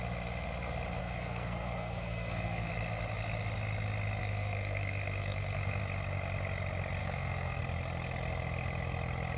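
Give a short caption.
Steady tractor engine running as a toy RC tractor spins its rear wheel in mud.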